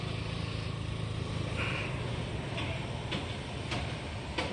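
A steady low vehicle-engine hum in the background, with a few light clicks as a plastic engine oil filler cap is twisted shut.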